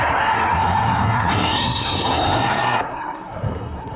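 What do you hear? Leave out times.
Basketball game in an echoing gymnasium: the ball bouncing on the wooden court amid loud voices from players and spectators.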